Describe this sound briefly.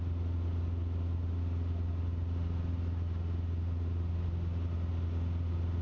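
Cessna 150's four-cylinder Continental O-200 engine and propeller droning steadily in flight, heard inside the cabin, with a deep even hum that holds constant at steady power.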